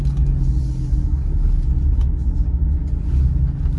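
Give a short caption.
Jeep Wrangler engine running at low trail speed, a steady low drone.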